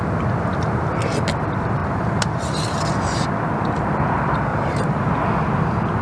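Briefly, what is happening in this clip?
A metal spoon scraping and clinking in a metal camp pot, about ten short strokes, over a steady loud rushing background noise.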